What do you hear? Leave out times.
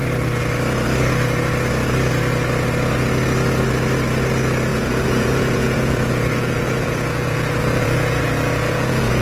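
Four-wheeler (ATV) engine running steadily, its pitch holding nearly constant with only slight rises and dips.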